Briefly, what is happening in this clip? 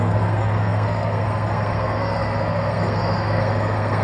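Diesel locomotive hauling a passenger train, heard from afar as a steady low engine drone that grows slowly louder as the train approaches.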